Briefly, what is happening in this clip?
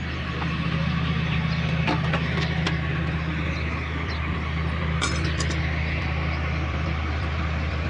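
Steady low engine hum with no beat of firing strokes, broken by a few sharp metallic clinks.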